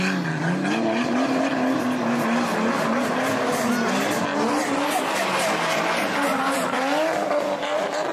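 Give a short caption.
Drift cars sliding through a tight bend one after another, engines revved hard with the pitch rising and falling as the throttle is worked, over tyre squeal and skidding.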